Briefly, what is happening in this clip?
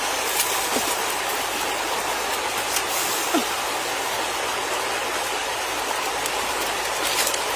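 Steady rushing noise of flowing stream water, with a few faint crackles from the wood fire.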